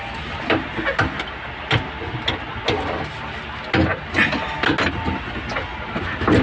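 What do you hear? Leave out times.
Scattered metallic clicks and knocks of a wrench and fittings being worked loose at the fuel filter and fuel lines of a diesel engine.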